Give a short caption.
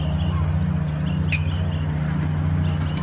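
Tennis ball struck by rackets and bouncing on a hard court.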